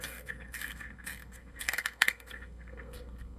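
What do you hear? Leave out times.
Small toys being handled: scattered light clicks and taps.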